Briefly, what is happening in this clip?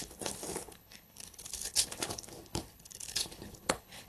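A utility-knife blade carving shavings off a hard, dried-out bar of pink soap.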